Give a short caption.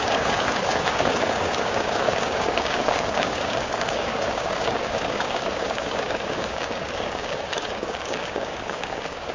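Covered self-heating hot pot bubbling and crackling as its heating pack reacts with the water and boils it: a dense fizzing of many tiny pops that slowly grows quieter.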